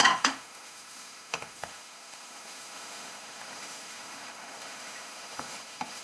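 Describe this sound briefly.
Paprika-seasoned chicken breast pieces sizzling steadily in oil in a nonstick pan, with scattered knocks and scrapes of a wooden spatula stirring them.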